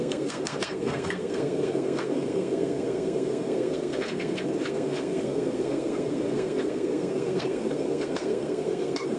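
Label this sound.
gas forge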